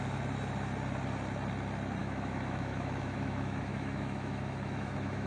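Tracked farm tractor's engine running steadily while it rotary-tills a flooded rice paddy, a constant low hum with no change in pitch.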